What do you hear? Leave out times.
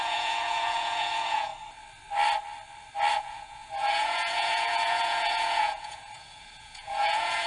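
Soundtraxx Tsunami2 'Big Steam' sound decoder playing a steamboat-style multi-chime steam whistle through the small iPhone 4 speaker in an HO-scale Big Boy model.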